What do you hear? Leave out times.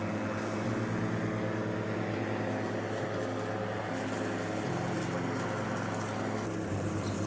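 Victa Twin 18V battery lawn mower, running on its 36-volt brushless motor and cutting grass as it is pushed.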